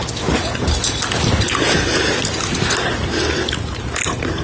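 A person chewing faintly, with small scattered clicks and mouth noises.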